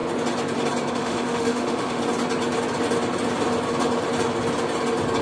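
Steady mechanical hum: an even, unbroken drone with a constant low tone over a soft hiss.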